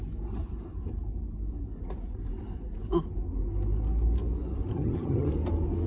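Road noise inside a moving car's cabin: a steady low rumble of engine and tyres that grows louder about three and a half seconds in, with a few faint clicks.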